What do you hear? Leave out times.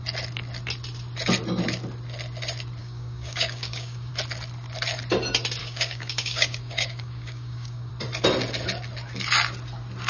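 Irregular rustling, crinkling and light clicks from hands handling sprinkles and silicone muffin cups, over a steady low hum.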